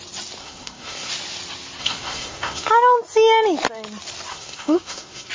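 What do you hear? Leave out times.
Dog whining and yelping with excitement.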